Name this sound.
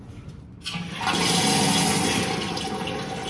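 water valve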